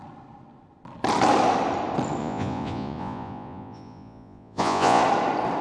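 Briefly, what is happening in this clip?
Racquetball rally.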